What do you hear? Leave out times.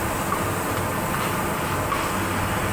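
Chopped meat and mushroom slices sizzling steadily in hot oil in a pan, with a few sharp clicks of the spatula against the pan.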